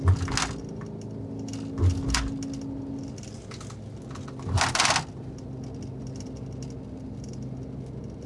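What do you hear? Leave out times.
Steady low rumble of a double-decker highway bus's cabin at cruising speed, with small clicks and rattles.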